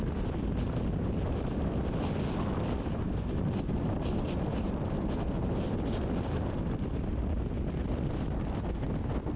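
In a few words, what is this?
wind noise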